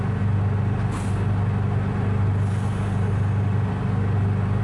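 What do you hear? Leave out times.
Train running, heard from the driver's cab.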